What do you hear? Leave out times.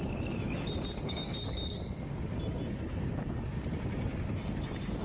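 Wind buffeting the microphone over the steady running of a motorcycle engine and tyre noise while riding.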